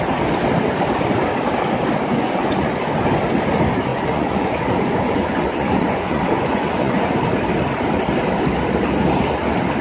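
Shallow mountain river rushing over a stony bed: a steady, even rush of water.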